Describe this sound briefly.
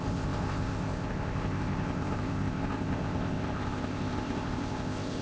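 Lifted pickup truck's engine running steadily as it rolls past at low speed, starting abruptly.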